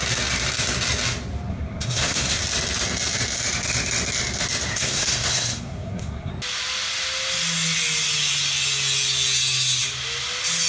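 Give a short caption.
Arc welder crackling and sputtering in three runs with short pauses between them, welding steel angle.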